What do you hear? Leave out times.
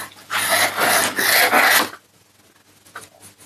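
A pencil scratching on plywood as a line is marked along a metal rule.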